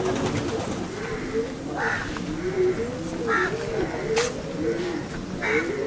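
Several pigeons cooing, their low coos rising and falling in pitch and overlapping throughout, with a sharp click about four and a half seconds in.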